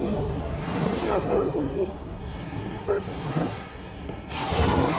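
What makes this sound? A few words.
waves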